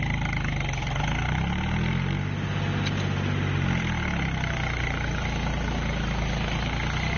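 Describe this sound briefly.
Swaraj 735 FE tractor's three-cylinder diesel engine running steadily under load as the tractor works its cage wheels through deep wet mud. The engine note wavers a few times.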